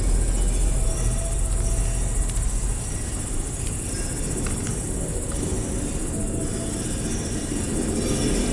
'ilmapall' is an odd over sized fiberglass dome that ended up on a farm in the Estonian countryside. This recording was made with the vocal group 'Vaikuse Koosolek' who improvise with the space one summer evening while taking a break from a recording session.
Vastseliina, Estonia, 12 August 2009